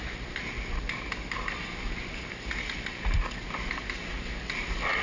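Handling noise from a paintball marker being carried with an action camera mounted on it: a low rumble with scattered faint clicks and two dull thumps, the louder one near the end.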